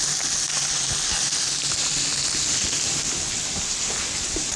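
Steaks searing in hot butter in a skillet: a steady sizzle with scattered small pops, growing louder and more crackly near the end. This is the final sear on steaks already cooked sous vide.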